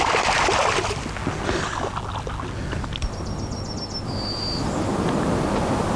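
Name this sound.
fish splash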